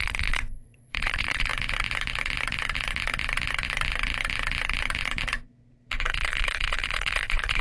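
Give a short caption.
Continuous fast typing on a Womier RD75 mechanical keyboard fitted with full-POM linear switches and double-shot PBT Cherry-profile keycaps: a dense clatter of keystrokes. It breaks off abruptly in several brief silent gaps.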